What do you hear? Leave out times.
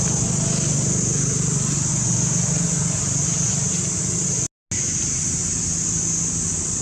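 Steady outdoor background noise: a constant high-pitched hiss over a low hum, with no animal calls standing out.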